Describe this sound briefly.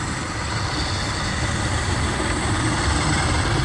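Electric motors and drivetrains of two RC mud trucks running steadily as they climb a dirt slope: a faint, even whine. One truck is brushless and the other has twin brushed motors.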